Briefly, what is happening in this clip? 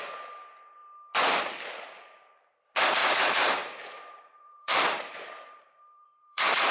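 Noveske Infidel Gen 4 AR-15 rifle in 5.56 with a 13.7-inch barrel and KX3 flash suppressor, fired semi-automatically.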